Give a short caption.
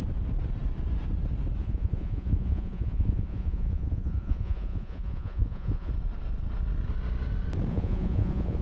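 Wind rumbling over a helmet-mounted microphone while riding a BMW R1300GS, with the motorcycle's boxer-twin engine note faintly rising and falling underneath as it changes speed.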